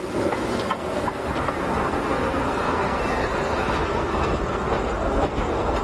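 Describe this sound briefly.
Narrow-gauge steam train drawing nearer.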